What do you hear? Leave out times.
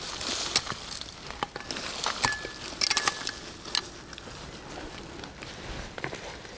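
Irregular rustling and scraping broken by many sharp clicks and short knocks: rough agate stones and soil being handled and knocked together in gloved hands.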